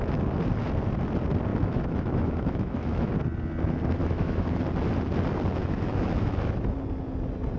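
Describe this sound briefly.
A 2015 Yamaha R1's crossplane inline-four engine running at riding speed. Its pitch rises and falls as the throttle is rolled on and off through the bends. Heavy wind rush buffets the microphone throughout.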